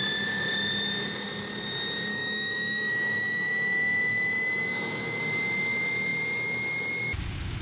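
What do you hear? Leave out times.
Rolls-Royce Dart turboprop engine of a Fokker F27 spooling up on start, a loud high whine rising steadily in pitch as the propeller begins to turn.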